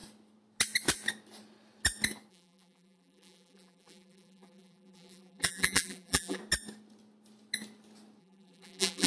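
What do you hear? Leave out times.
Squeaky dog-toy ball squeaked in short clusters of sharp, high squeaks, about seven groups with gaps between them.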